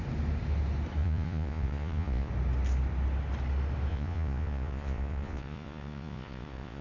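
Dodge Challenger SRT8's 6.1-litre Hemi V8 running at idle, a steady low rumble that stops about five and a half seconds in. A few short clicks sound over it.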